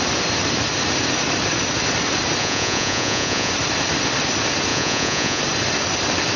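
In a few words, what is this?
core drill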